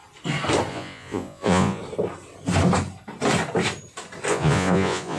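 A person moving about and rummaging, bending to search through things for a file: a string of irregular knocks and rustles about once a second, with the sharpest knock about one and a half seconds in.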